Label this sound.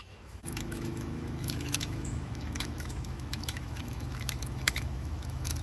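nunchucks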